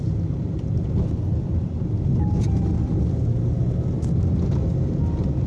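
Steady low rumble of a vehicle driving along a road, heard from inside the cabin, with a couple of brief rattles.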